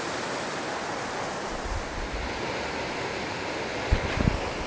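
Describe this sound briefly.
Waterfall and white-water rapids rushing steadily.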